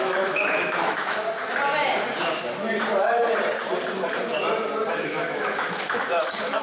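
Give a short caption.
Table tennis ball being struck back and forth in doubles rallies: short, sharp clicks of the ball off the paddles and bouncing on the table, with pauses between points. Indistinct voices talk underneath.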